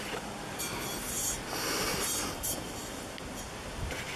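Close rustling and handling noise, with soft hissing puffs between about one and three seconds in and two short clicks near the end.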